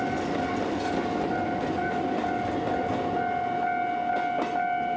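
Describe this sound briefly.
Kotoden electric train running past a level crossing, its wheels clattering on the rails under the crossing's warning alarm, a steady ringing tone.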